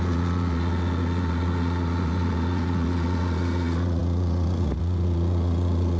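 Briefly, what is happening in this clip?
Small engine of a stand-on turf machine running steadily as it is driven, a constant low hum with a slight shift in tone a couple of times.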